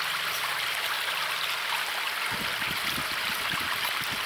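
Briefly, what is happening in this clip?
River water rushing steadily over rocks, with scattered small clicks and faint low sustained tones underneath that shift a few times.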